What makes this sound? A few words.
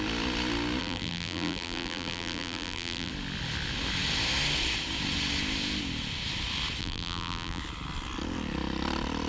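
motorcycle engine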